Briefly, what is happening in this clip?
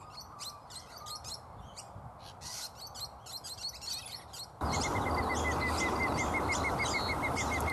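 Musk lorikeets giving shrill, sharp chirps, one after another.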